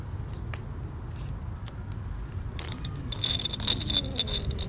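Light clicks and a jingling rattle of small toy warship parts being handled on a stone paving slab, the jingling strongest for about two seconds near the end, over a steady low outdoor rumble.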